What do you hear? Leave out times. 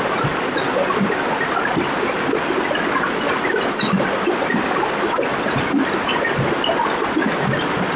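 Mountain stream running over rocks with a steady babble.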